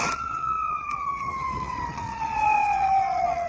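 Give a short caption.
Police car siren wailing.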